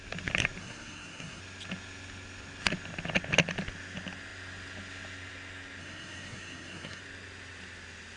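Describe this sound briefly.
Motorboat under way on open water: a steady engine hum.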